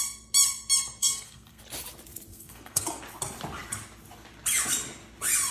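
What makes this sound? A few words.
squeaky toy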